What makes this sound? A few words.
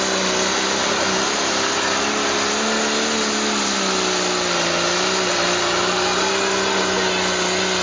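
tractor engine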